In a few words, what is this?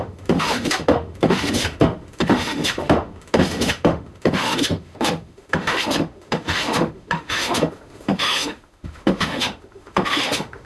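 hand saw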